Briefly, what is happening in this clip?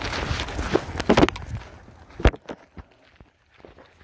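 Footsteps crunching on a gravel path with a low rumble under them.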